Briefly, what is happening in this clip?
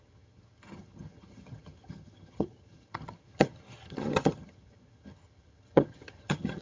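Irregular clicks, knocks and rubbing of plastic and metal parts being handled and taken apart: a Honda VFR400 NC30 headlight and instrument bracket assembly being dismantled on a wooden workbench.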